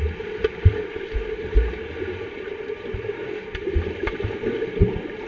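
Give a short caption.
Swimmers splashing and kicking in a pool, heard underwater.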